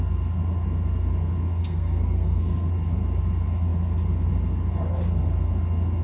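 Steady low hum of background noise, with a few faint taps or clicks scattered through it.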